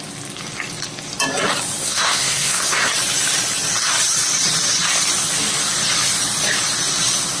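Chicken and chopped vegetables sizzling as they fry in a metal pot, stirred with a slotted metal spatula that scrapes against the pot. The stirring starts sharply about a second in, with repeated strokes over a steady sizzle.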